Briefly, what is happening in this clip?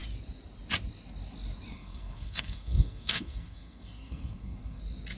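Sharp, irregular knocks and clicks, some single and some in quick pairs, over a steady high-pitched chorus of insects.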